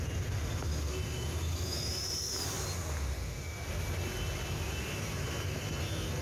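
Vehicles driving through floodwater on a road, giving a steady rush of tyres in water and traffic with a heavy low rumble. A louder hiss of spray comes about two seconds in, and the sound cuts off abruptly near the end.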